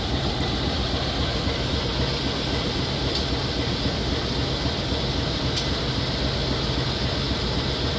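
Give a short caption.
Diesel-electric locomotive of a standing passenger train idling at the platform: a steady low engine rumble with an even hiss of blowers above it.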